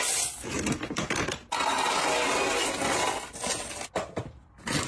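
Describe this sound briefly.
Plastic and foil food packaging crinkling as it is handled and opened, with dried food pieces clattering into clear plastic storage canisters, in a string of short crackly handling sounds and clicks with brief pauses.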